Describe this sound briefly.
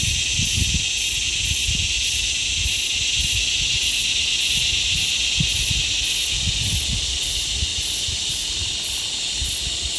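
Bush insect chorus.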